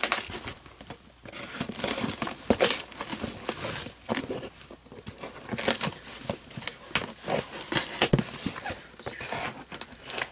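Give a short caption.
Cardboard shipping box being opened by hand: scissors cutting packing tape, tape tearing away, and cardboard flaps and paper crinkling.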